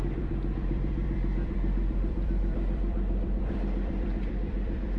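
Fishing trawler's inboard diesel engine running steadily under way, a loud constant low drone with a fixed pitch.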